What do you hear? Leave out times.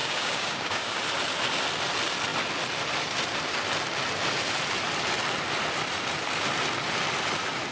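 Torrential rain falling heavily on a car's roof and windows, heard from inside the car, with strong wind: a loud, steady rush of rain.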